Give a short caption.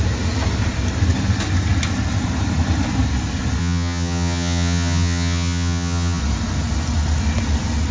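Heating equipment in a boiler room running.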